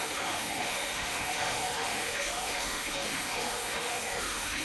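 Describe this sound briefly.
Horizontal band sawmill blade running through an old, weathered timber beam: a steady sawing hiss with an even whine held under it throughout.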